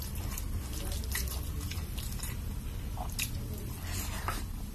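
Fingers squishing and mixing wet rice and dal on a plate, then wet chewing and lip-smacking as a handful is eaten: scattered sharp, moist clicks over a steady low hum.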